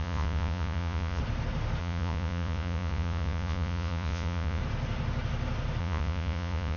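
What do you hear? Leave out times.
Semi truck's diesel engine idling with a steady low rumble, heard from inside the cab. A few faint clicks come through it.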